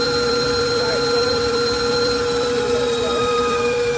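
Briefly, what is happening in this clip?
KitchenAid Professional 5 stand mixer motor running steadily, beating eggs into creamed butter and sugar.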